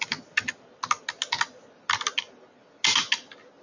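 Typing on a computer keyboard: quick runs of keystrokes in about five short bursts, with brief pauses between them.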